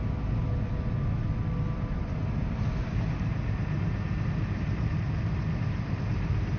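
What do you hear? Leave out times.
Case IH tractor's diesel engine running steadily, heard from inside the cab, a constant low drone with a faint steady whine over it.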